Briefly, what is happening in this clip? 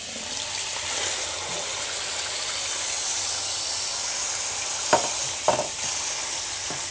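Cold tap water running into a stainless steel colander in a sink while cooked tapioca pearls are poured in from a pot and stirred. A few sharp clinks.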